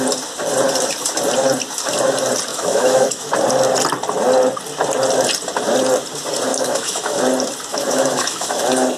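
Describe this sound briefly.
Top-loading Electrolux Turbo Limpeza 8 kg washing machine agitating a full load in water: the agitator's motor and the sloshing clothes pulse back and forth in a quick, even rhythm of strokes. This is the rinse stage, where the machine mixes in the fabric softener.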